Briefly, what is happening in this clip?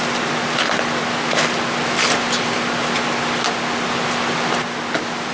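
Scattered short scrapes and clicks of hands working packing-foam and cardboard forms loose from a newly cast cement rocket stove's openings, over a faint steady hum.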